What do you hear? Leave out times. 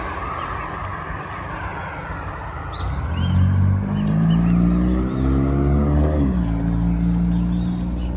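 Road traffic on a main road.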